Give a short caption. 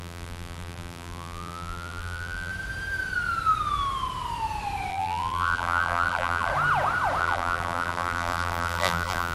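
Emergency vehicle siren: one slow wail that rises and falls.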